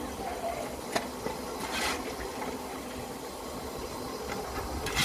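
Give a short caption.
Miniature steam locomotive standing with steam hissing, with a few brief louder spurts of hiss.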